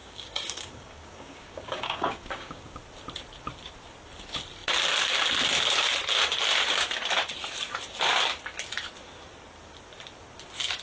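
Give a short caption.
Thin plastic wrapping crinkling and crackling in the hands as it is peeled off and handled. It comes in two long stretches of rapid crackles with a short pause between.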